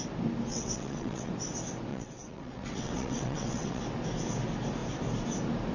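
Felt-tip marker writing on a whiteboard: faint, short squeaky strokes as letters are drawn, with a pause of about half a second a little past two seconds in.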